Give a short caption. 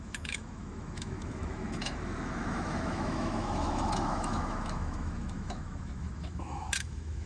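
Steel lug nuts and socket clinking and ticking as they are threaded by hand onto a car's wheel studs, with one sharp metallic click.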